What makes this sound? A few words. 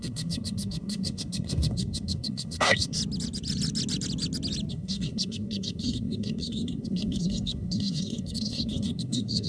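nestling birds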